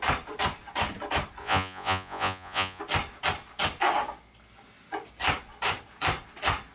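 Kitchen knife chopping fresh celery on a wooden cutting board: a steady run of quick cuts, about four a second, slowing to sparser cuts about halfway through.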